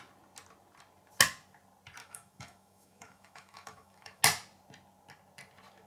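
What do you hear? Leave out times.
Plastic K'nex rods and connectors clicking as they are snapped together, about six sharp clicks spread out among smaller ones.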